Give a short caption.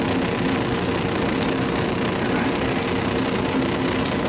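Steady hum and hiss of room noise with a few held low tones, no clear events standing out.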